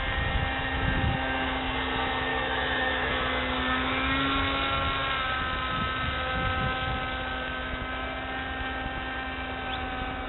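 Radio-controlled Siebel 201 model aircraft's motor droning steadily as it flies overhead at a distance, its pitch shifting gently about four seconds in as it passes.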